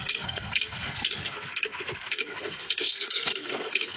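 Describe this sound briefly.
Small single-cylinder stationary engine running with a quick, even clatter of clicks.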